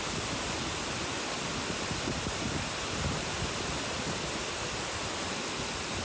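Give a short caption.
Tall two-tiered waterfall pouring over a rock cliff and a lower ledge: a steady, unbroken rush of falling water with a bright hiss.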